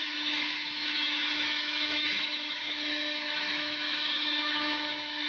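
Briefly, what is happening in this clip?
CNC router spindle turning at 18,000 rpm.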